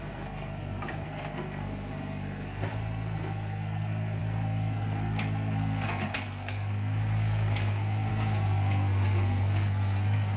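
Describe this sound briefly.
2007 Doosan 55 mini excavator's diesel engine running steadily while the machine works its arm and tracks, with a few sharp metallic clanks.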